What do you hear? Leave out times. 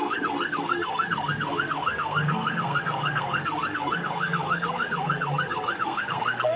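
Ambulance siren sounding in a fast yelp.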